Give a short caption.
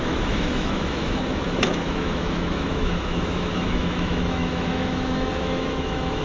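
Doosan DX225LC excavator's diesel engine and hydraulics working under load, the hum drifting up and down in pitch as it digs, swings and dumps earth into a dump truck.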